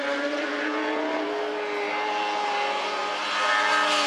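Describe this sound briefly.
Racing superbike engines running hard at speed, their pitch stepping up and dropping back again and again with gear changes and throttle.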